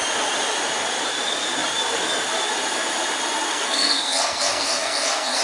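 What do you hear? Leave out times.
Electric motors of Traxxas X-Maxx RC monster trucks whining steadily.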